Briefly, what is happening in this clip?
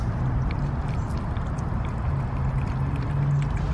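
Cats eating wet canned cat food from plastic bowls: a run of small wet clicks from their chewing, smacking and lapping, over a steady low rumble.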